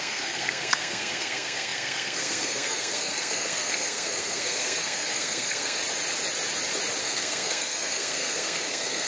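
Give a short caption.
Stream water running steadily over rocks, an even rushing hiss with no pauses.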